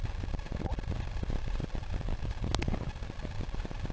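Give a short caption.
Steady low rumble of water moving over a camera held under the water.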